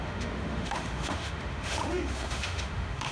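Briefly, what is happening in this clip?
A one-wall handball rally: a rubber handball is slapped by gloved hands, smacks off the concrete wall and bounces on the concrete court. It makes about a dozen sharp cracks at uneven intervals.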